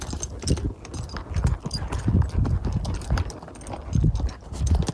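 Hoofbeats of a ridden horse moving over sandy dirt: soft thuds about twice a second.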